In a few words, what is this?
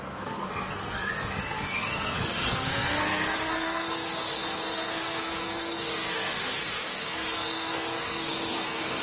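RC helicopter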